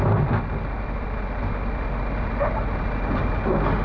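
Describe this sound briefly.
Komatsu PC300 hydraulic excavator's diesel engine running steadily as the boom and bucket are worked, with a handful of sudden metallic knocks and clanks.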